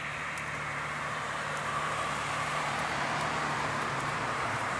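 A car on the road coming closer, its tyre and engine noise growing steadily louder.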